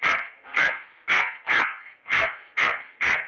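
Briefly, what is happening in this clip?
Yorkshire terrier barking at a garden hose in sharp, high yaps: two early on the way in.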